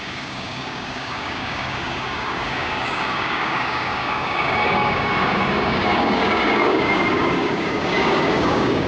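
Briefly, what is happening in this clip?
Two Boeing 737-800s, each on CFM56 turbofans, climbing out at takeoff thrust. The first is a steady jet roar with a high whine gliding slowly down in pitch.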